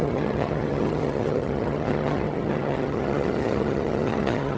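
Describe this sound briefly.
New York City subway train pulling out of an underground station and running into the tunnel: a loud, steady rumble of cars and wheels with a continual clatter over the rail joints.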